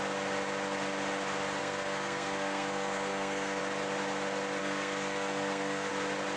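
Steady hiss with a constant low electrical hum, unchanging throughout: the room tone of a quiet, still room picked up by the camera's microphone, with no distinct events.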